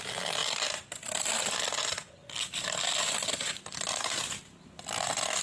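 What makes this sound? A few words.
hoe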